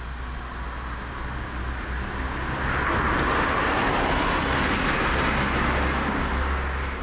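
A car driving past: its engine and tyre noise grows over a couple of seconds, is loudest just past the middle, then fades. Under it runs the trail camera's steady low hum and faint high whine.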